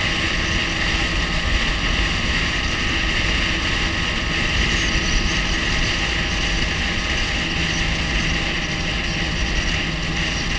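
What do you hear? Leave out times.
Snowmobile engine running under way across snow.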